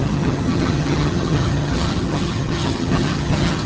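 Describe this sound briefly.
Freight train cars rolling past close by: a steady low rumble with wheels clicking over the rail joints.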